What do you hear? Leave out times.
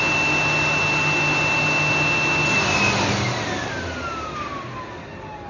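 DPF cleaning machine's air blower running with loud rushing air and a steady high whine.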